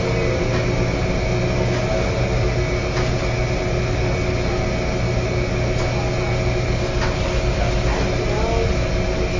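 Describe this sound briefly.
Laundromat ambience: a steady hum of running commercial washing machines and dryers, with several constant tones and a few faint clicks.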